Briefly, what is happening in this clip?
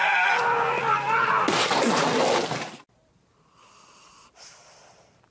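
A man's drawn-out angry yell.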